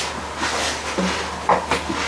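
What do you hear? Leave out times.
Handling noise from gloved hands working around a van's windscreen: a few sharp knocks and clunks.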